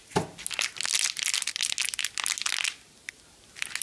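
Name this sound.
plastic wrapper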